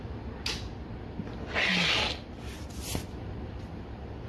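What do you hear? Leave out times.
Transformers toy cars being handled on a wooden board.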